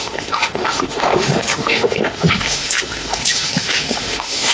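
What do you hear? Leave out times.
Close-miked eating sounds of soft chocolate mousse cake taken from a spoon: chewing and lip smacks in a steady stream of short clicks.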